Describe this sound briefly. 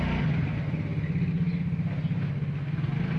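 A motor vehicle's engine running.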